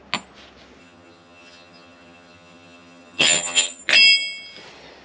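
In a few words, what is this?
metal weight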